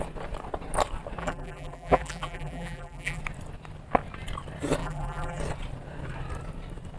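Close-up eating sounds: chewing and mouth noises of a person eating rice and fish curry by hand, with scattered small clicks and squishes from fingers mixing the wet rice on a steel plate. A steady low hum runs underneath.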